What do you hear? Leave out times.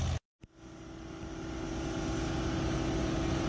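Heavy diesel engines of antique earthmoving machines running steadily under load, with a deep low drone.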